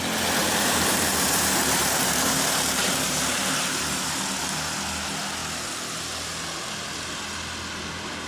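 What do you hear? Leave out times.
A pack of racing go-kart engines running together on a lap of the track. The sound swells loudly several times as karts come by close and fades in between.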